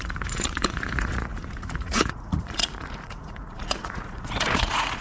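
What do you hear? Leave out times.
Irregular footsteps, scuffs and knocks, most plausibly someone trying to mount and balance a heavy homemade unicycle with a knobby dirt-bike tyre, over a low rumble.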